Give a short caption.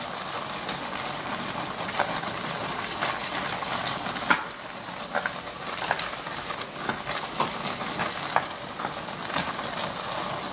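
Chapagetti noodles sizzling in a pan of hot sauce while they are stirred and tossed with wooden chopsticks. Frequent sharp clicks and scrapes of the chopsticks against the pan sound over the steady sizzle.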